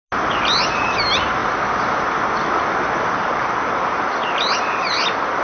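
Brown-eared bulbul calling: two short phrases of high, sweeping notes about four seconds apart, over a steady background hiss.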